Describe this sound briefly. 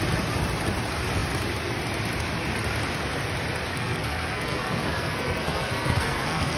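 Model trains running on the layout's track: a steady rumbling hiss of wheels and motors with no breaks.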